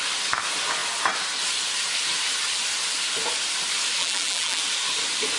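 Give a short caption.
Sliced pork sizzling hard in a hot wok of oil, caramelized sugar, garlic and chili as a wooden spatula stirs it, with a few scrapes against the pan.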